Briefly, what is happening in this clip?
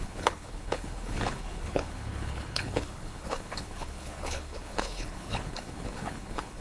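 A person chewing and crunching food close to the microphone, with many irregular crisp crunches.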